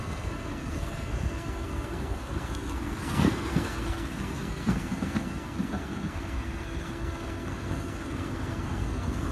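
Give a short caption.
Tow truck's engine running steadily while its winch rolls an overturned SUV in a shallow canal.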